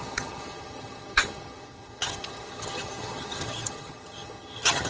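A handful of sharp clicks and knocks from a bare instrument-cluster circuit board being picked up and turned over on a workbench, the loudest a little under one and a half seconds in, over a faint steady hum.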